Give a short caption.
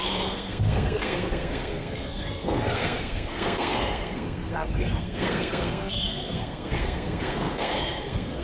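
Squash rally: the ball is struck by racquets and knocks against the walls and glass of a court, echoing in the hall.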